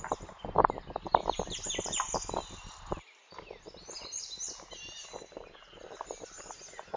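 Wooden spoon knocking and scraping against a tin of harissa and a plastic cup as the paste is scooped into a marinade: a quick run of clicks and knocks that stops abruptly about three seconds in, after which softer clicks of the mixing continue. Small birds chirp throughout.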